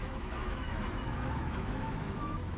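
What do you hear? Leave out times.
Heavy lorry's diesel engine running, with steady road traffic noise.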